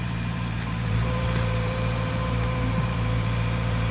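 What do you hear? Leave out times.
Sany SY50U mini excavator's diesel engine running steadily as the machine works, its hum swelling and easing a little with the load.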